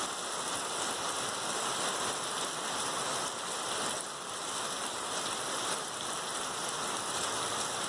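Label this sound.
rain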